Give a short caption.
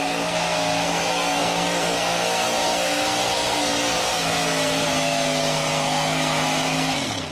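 Modified pickup pull truck's engine run at full throttle while it drags a weight sled.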